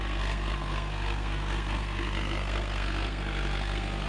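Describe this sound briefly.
Sonalika DI-750 III tractor's diesel engine running steadily under load as it pulls a disc harrow through the soil, getting a little louder as it comes close.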